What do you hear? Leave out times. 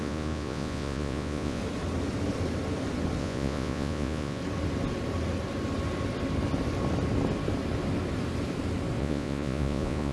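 A boat's engine running steadily under way, with a constant whine over the rush of water.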